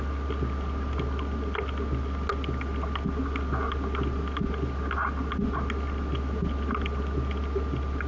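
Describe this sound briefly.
Underwater ambience heard through an underwater camera: a steady low hum with scattered sharp clicks and ticks.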